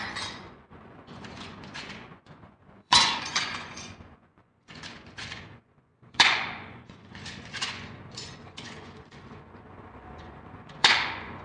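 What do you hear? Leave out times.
A toy pistol fired repeatedly at chunks of brick and plaster.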